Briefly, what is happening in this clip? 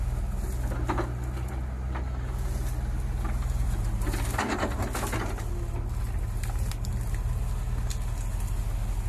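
JCB 140 tracked excavator's diesel engine running steadily under load, with branches and brush cracking and snapping as the boom pushes into the trees.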